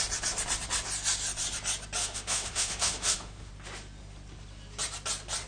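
Paintbrush scrubbing paint onto a painting surface in quick, repeated strokes for about three seconds, then a pause and a few more strokes near the end.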